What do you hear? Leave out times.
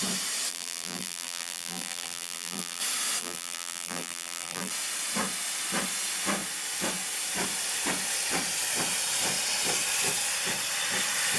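Steam locomotive whistle.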